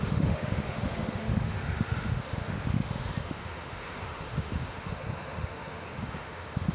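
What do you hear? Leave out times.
Distant octocopter's electric motors and propellers giving a thin, steady high buzz overhead.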